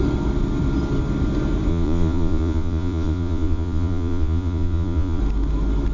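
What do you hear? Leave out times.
Cabin noise of a Boeing 757-300 taxiing, heard from a seat over the wing: a steady low rumble of the jet engines at taxi power and the wheels rolling, with a faint steady whine above it.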